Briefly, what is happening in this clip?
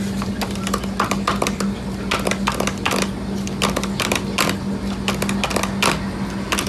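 Fingernails tapping on a hardcover book's cover.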